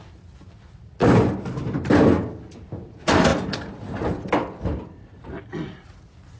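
Split firewood being handled off to one side: several loud wooden thunks and clatters about a second apart, as pieces are dropped onto other wood. The last knocks are fainter.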